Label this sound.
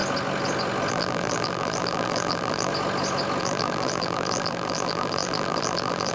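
diesel engine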